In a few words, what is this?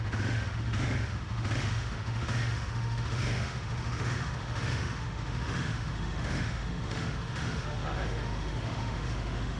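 motorcycle engine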